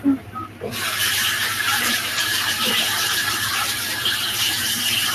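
Partly frozen beef strips sizzling in a hot skillet: a steady hiss that starts about half a second in, just after a sharp knock.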